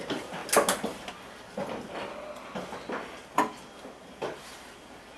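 JR Central 371 series electric train creeping over station points on a curve: irregular clanks and clicks of the wheels crossing rail joints and switch frogs, with a few short squeaks.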